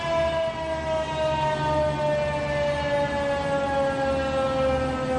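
Federal Signal 2001-SRN electromechanical warning siren winding down, its tone falling slowly and steadily as the rotor coasts to a stop at the end of a test.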